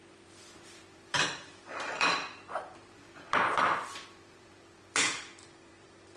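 Ceramic bowl and plate clinking and knocking on a kitchen countertop, about half a dozen separate knocks, then an egg rapped against a bowl's rim to crack it.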